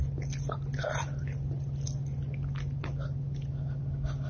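Hot tortilla chips being bitten and chewed: a quick run of crisp crunches in the first second or so, then quieter chewing with one sharp crunch about three seconds in.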